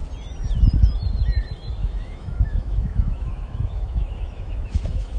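Wind buffeting the microphone in uneven gusts, strongest about a second in, while small birds chirp in the background.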